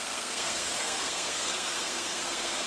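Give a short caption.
Steady, even rushing noise of a machinery workshop, with no distinct knocks, rhythm or pitch.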